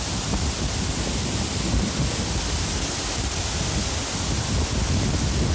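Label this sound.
running water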